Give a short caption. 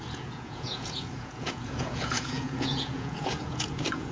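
A person biting and chewing raw mustard greens close to the microphone: irregular wet crunches and clicks of the mouth.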